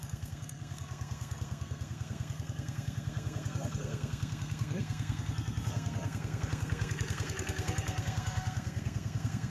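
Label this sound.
motorcycle engine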